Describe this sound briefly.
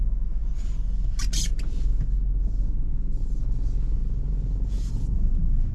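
Cabin sound of a Citroen C5 Aircross with its 1.2-litre inline three-cylinder petrol engine running at low revs as the car creeps along at low speed, a steady low rumble.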